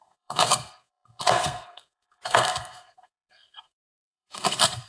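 Chef's knife chopping fresh ginger root into small cubes on a cutting board: three sharp chops about a second apart, then a quicker run of lighter cuts near the end.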